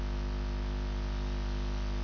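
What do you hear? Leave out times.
Steady electrical hum with a constant hiss, a low drone made of several even tones, typical of mains hum picked up by the recording microphone.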